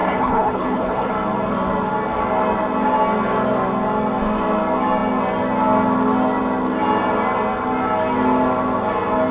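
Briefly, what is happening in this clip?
Bells ringing continuously, many tones overlapping and sustained without a break.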